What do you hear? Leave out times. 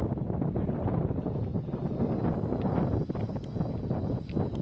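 Wind buffeting the microphone: a loud, uneven rumble that rises and falls.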